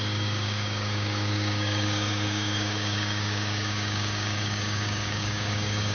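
Makita 18 V cordless drill spinning a drill-powered water pump: a steady motor whine whose pitch steps up just after the start as it comes up to speed, then holds. Water gushes from the pump's outlet hose into a stainless sink.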